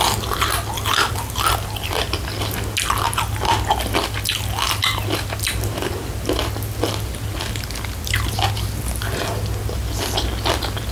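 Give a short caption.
A person chewing and crunching food close to the microphone, with sharp crisp bites and wet mouth clicks.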